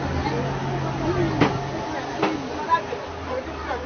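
Voices of people talking in a busy market lane, not close to the microphone, over a steady low hum, with two sharp clicks in the middle.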